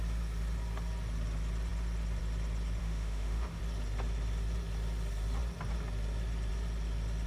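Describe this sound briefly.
Doosan DX140W wheeled excavator's diesel engine running steadily at low revs, a constant low hum.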